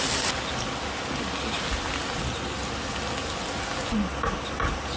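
Shredded cabbage and vegetables sizzling in a hot frying pan as they are stir-fried, the hiss louder for the first half second and then steady. Near the end, two sharp knocks of the wooden spatula against the pan.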